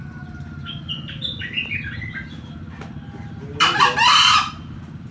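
Green junglefowl cock crowing once about four seconds in: a short, harsh, high-pitched crow lasting under a second.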